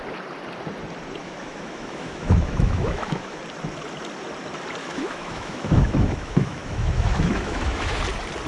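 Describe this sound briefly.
Swift river current rushing steadily past a kayak.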